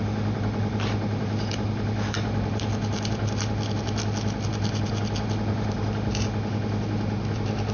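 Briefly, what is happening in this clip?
Tightly coiled hair crackling and scratching as a comb's teeth and fingers pick apart cornrow braids: scattered crisp clicks, in dense clusters at times, over a faint steady hum.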